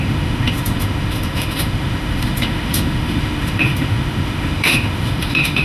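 Metal snips cutting along a thin brass strip: an irregular series of short, sharp snips as the blades close, the loudest a little before five seconds in.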